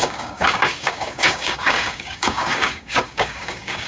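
Pages of a handmade junk journal of mixed papers and cardstock being turned by hand: a quick, irregular run of paper rustles and flaps, several a second.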